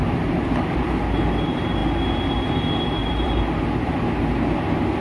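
Steady rumbling, rushing machine noise that holds at one level throughout, with a faint thin high whine for a couple of seconds in the middle.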